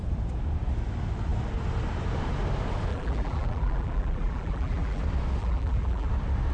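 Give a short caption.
Road traffic noise.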